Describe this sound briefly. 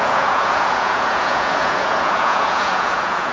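Steady, loud rushing noise that swells and eases.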